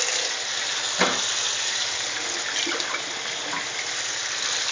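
Curry gravy with potatoes and vegetables sizzling and bubbling in a wok over a gas burner: a steady hiss.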